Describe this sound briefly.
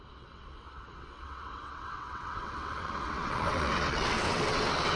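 Northern Class 158 diesel multiple unit passing through the station.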